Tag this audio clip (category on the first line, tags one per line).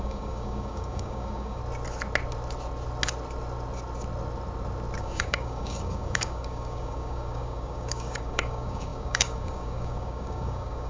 Sound effects > Objects / House appliances
Blue-brand
Blue-Snowball
close
foley
open
permanent-marker
top